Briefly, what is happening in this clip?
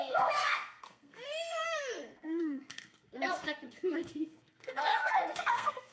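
Children's voices: wordless exclamations, babble and giggles.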